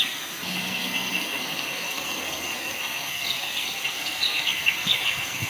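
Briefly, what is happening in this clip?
Forest ambience.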